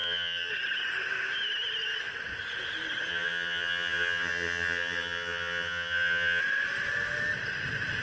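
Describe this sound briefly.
Electric go-kart motor whining, rising in pitch as the kart accelerates and dropping back into corners, over and over. Tyres squeal on the sealed concrete floor through the turns.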